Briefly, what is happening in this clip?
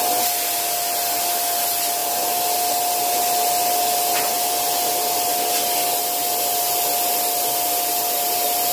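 Electric balloon pump running steadily with a constant whine, blowing air into an inflatable bear chair.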